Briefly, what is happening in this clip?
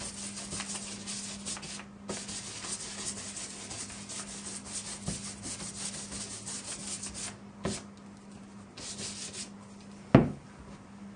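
Stencil brush scrubbing paint through a stencil onto paper: a rapid, dry scratching of bristles, broken by a few short pauses.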